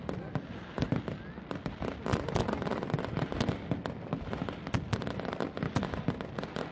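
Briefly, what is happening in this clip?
Aerial fireworks display.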